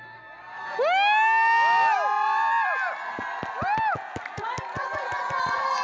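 Audience cheering, with many voices whooping and shrieking from about a second in, rising and falling in pitch, then a run of quick sharp knocks in the second half.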